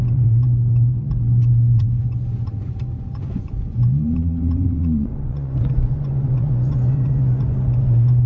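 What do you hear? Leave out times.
Car engine heard from inside the cabin while driving.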